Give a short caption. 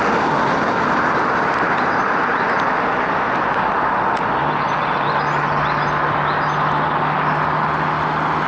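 Cars passing close on an asphalt road.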